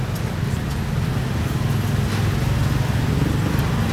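Steady low rumble of road traffic, with a motor vehicle's engine running close by.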